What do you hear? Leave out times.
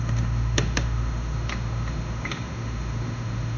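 A spoon knocks against a saucepan of boiling plum syrup a few times during stirring, over a steady low hum.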